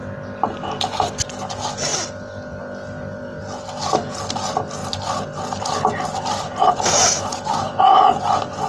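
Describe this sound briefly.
Stone roller grinding and crushing on a flat shil-pata grinding stone.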